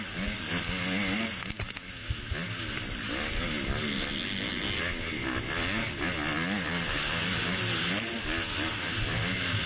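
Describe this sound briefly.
250cc four-stroke motocross bike at race pace, heard from the rider's helmet camera: the engine revs rise and fall over and over with throttle and gear changes. A steady rush of wind noise and scattered clicks and knocks run under it.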